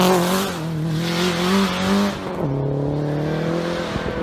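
Rally car's engine at high revs as the car slides past close by, with a hiss of thrown snow and gravel. About two and a half seconds in, the engine note drops suddenly and carries on steadier and lower.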